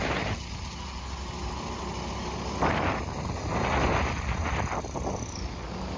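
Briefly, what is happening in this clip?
Wind rushing over the microphone and road noise on a moving motorcycle, swelling in several louder gusts.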